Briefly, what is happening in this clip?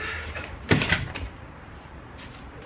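An exterior house door being opened and shut.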